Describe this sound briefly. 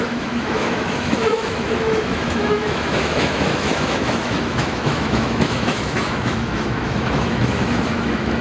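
Union Pacific double-stack container cars rolling past, their steel wheels running on the rails with a steady rumble and clatter.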